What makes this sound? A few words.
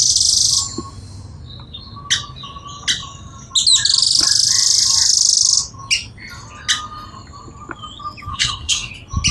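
nuthatch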